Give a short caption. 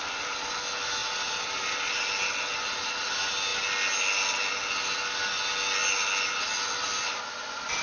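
Benchtop disc sander running steadily with a steady whine from its motor as the edge of a steel plate cut from a chainsaw guide bar is ground against the abrasive disc, throwing sparks.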